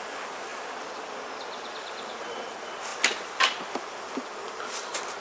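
Honeybees buzzing steadily around an open top-bar hive, with two sharp wooden knocks a moment apart just past halfway as the top bars are set in place.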